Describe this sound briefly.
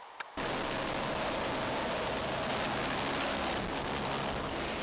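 Helicopter lifting off just overhead: a loud, steady roar of engine and rotor wash battering the microphone.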